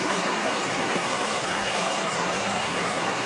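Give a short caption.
A vehicle engine running steadily and loudly, a constant even noise with faint steady tones and no change in speed or level.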